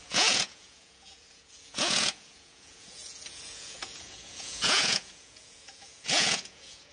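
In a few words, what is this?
impact wrench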